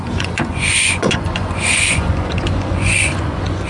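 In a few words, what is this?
vacuum pump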